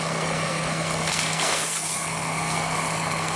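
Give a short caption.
Loader tractor's engine running steadily at idle, a constant low hum under an even noisy rush, while pea gravel is tipped out.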